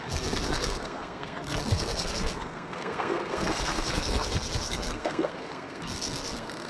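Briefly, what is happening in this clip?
River water rushing and splashing close to the camera while a hooked sockeye salmon is fought in.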